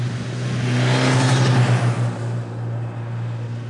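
Motorcycle riding past, its engine and road noise swelling to a peak about one and a half seconds in and then fading away.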